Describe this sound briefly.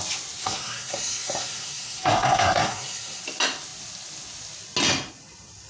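Wooden spatula stirring and scraping tomatoes and spices sizzling in oil in a nonstick wok.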